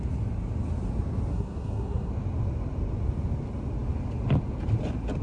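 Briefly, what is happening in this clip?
Inside a car driving through deep snow: steady low road and engine rumble.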